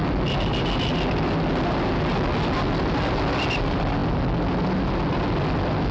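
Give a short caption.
A vehicle engine idling steadily under a constant loud hiss, with a few short, high beeps.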